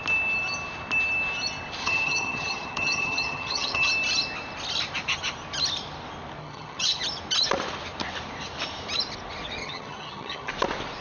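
A clear, high, chime-like tone repeating about once a second, then stopping about four and a half seconds in. A tennis serve follows: the racket strikes the ball with a sharp crack about seven and a half seconds in, and another sharp knock comes about three seconds later.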